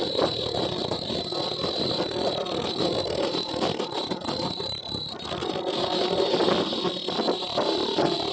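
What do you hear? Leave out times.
Tie-on flat mask welding machine and its conveyor running: a continuous mechanical clatter of rapid clicks with a steady high-pitched whine over it.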